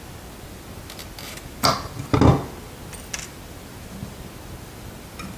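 Two sharp clicks about half a second apart from tweezers and a soldering iron tip working a header pin out of a small circuit board, the second the louder, with faint handling rustle before them and a few light ticks afterwards.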